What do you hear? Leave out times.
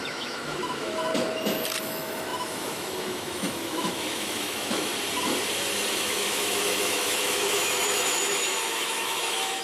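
JR 205 series 3100 subseries electric train running past below, with a few clicks early on.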